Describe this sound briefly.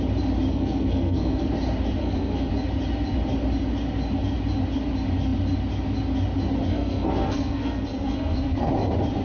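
JR Shikoku 8600 series electric train giving a steady low hum.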